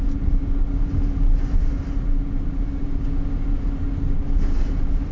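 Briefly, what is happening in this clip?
Steady road and engine noise inside a moving car's cabin: a low rumble of tyres and engine, with a steady hum through most of it.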